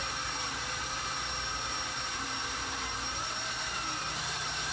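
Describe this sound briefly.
Cordless drill boring a pilot hole through a steel vehicle frame with a twist bit.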